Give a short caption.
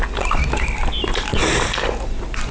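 Close-miked chewing and wet smacking of someone eating fish curry and rice with their fingers, with many small irregular clicks.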